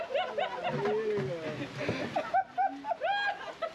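Several men laughing loudly and whooping in short repeated bursts, over the steady hiss of heavy rain.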